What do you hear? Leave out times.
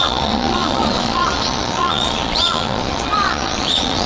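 Woodland birds calling, many short chirps overlapping all through.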